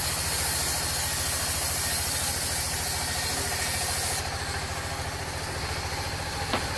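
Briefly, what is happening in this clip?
A sawmill's log band saw running, with a steady low drone from its drive.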